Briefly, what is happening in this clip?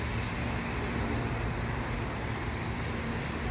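Gentle sea surf washing over a rocky shore and a shallow beach, with wind buffeting the microphone.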